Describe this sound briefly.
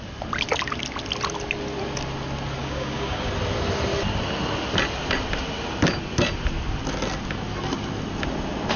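Sharp knocks and taps of lemongrass stalks being bashed with a stone pestle on a plastic cutting board.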